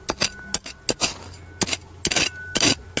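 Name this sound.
digging tool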